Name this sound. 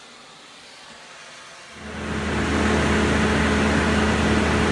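excavator engine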